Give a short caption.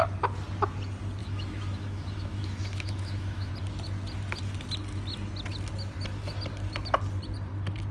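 Mother hen clucking in short calls while her chicks peep.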